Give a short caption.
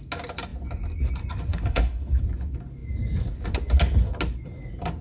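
Hand ratchet turning a hex bit socket on the oil drain plug of a BMW N20 engine, giving irregular clicks and metallic clatter over a low rumble.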